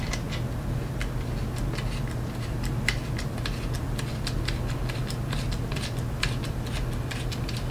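Hand nut driver turning a quarter-inch bolt through an undersized hole in a plastic clamp, the bolt cutting its own thread: irregular small clicks and creaks, over a steady low hum.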